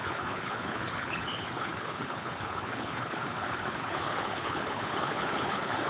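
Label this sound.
rain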